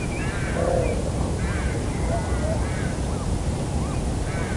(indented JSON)
{
  "title": "Roskilde Fjord, Veddelev, Denmark - Wigeon calls on the fjord",
  "date": "2018-04-02 18:55:00",
  "description": "Wigeon (duck) calls and other birds on the fjord\nCris de canard siffleur ainsi que d’autres oiseaux sur le fjord",
  "latitude": "55.67",
  "longitude": "12.08",
  "altitude": "1",
  "timezone": "GMT+1"
}